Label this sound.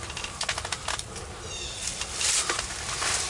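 wild turkey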